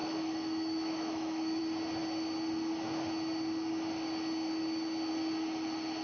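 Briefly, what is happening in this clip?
A 1979 Hitachi CV-95N commercial tub vacuum cleaner with an 800-watt motor, running steadily at one pitch with a thin high whine, while its floor tool is pushed over carpet.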